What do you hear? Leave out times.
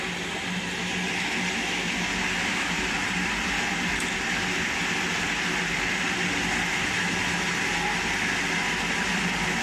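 Industrial mixing tank's electric agitator running, its motor giving a steady hum while the frame-and-paddle stirrer churns liquid in the tank.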